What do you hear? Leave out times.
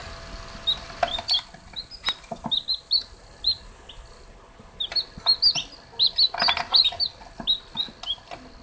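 Newly hatched Cheonggye (green-egg chicken) chicks peeping: many short, high cheeps that slide down in pitch, coming in clusters with brief pauses between.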